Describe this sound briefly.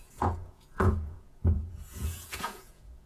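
Sharpening stones and their holder being handled on a guided knife sharpener, with irregular scraping and rubbing and scattered knocks of the stone holder against metal and the table.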